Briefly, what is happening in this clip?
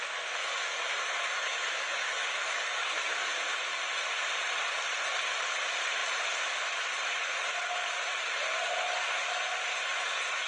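Large audience applauding, a dense, even clapping that goes on without a break.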